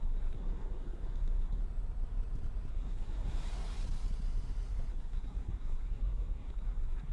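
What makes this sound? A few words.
car wind noise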